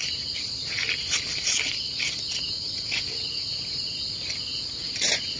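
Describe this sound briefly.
Steady high-pitched chirring of night insects such as crickets runs without a break. Over it come scattered short crackles and rustles of dry leaves and soil being handled.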